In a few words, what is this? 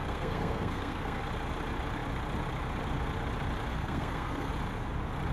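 vehicle engine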